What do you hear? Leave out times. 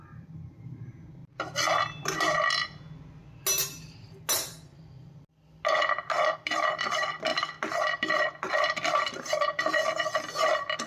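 Almonds clattering against a non-stick frying pan as a spatula stirs them, in bursts of quick clicks and knocks with a ringing of the pan.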